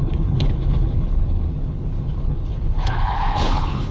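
Car on the move heard from a dash camera: a loud low rumble of engine and road noise, with a few sharp knocks and a brief higher-pitched sound about three seconds in.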